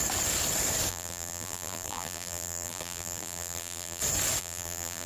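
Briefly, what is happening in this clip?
Steady, high-pitched insect drone in a garden. Over it come a few soft snaps and rustles as red leaf lettuce is picked by hand.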